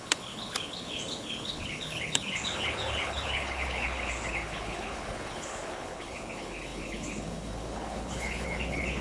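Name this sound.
bird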